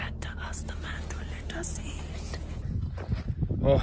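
Hushed whispering over a steady low hum, then a run of low knocks and handling bumps, with a short voiced sound just before the end.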